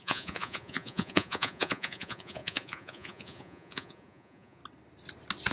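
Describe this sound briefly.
Typing on a computer keyboard: quick runs of key clicks in three bursts with pauses between.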